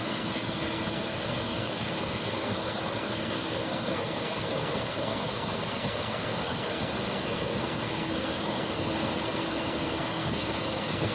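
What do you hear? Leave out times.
Claas combine harvester running at work in a grain field.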